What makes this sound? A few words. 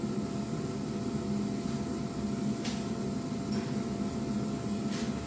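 machine hum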